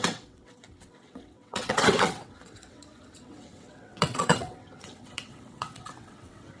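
Dishes being washed in a stainless-steel sink: a metal spoon, a ceramic plate and stainless-steel bowls clatter and clink against each other and the sink. Four louder bursts of clatter come a couple of seconds apart, with lighter clinks between.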